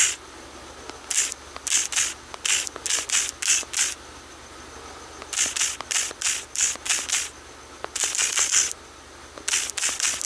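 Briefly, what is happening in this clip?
Key taps from typing on a smartphone's on-screen keyboard: quick bursts of sharp clicks, several taps at a time.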